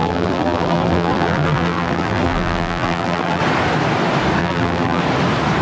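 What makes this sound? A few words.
waterfall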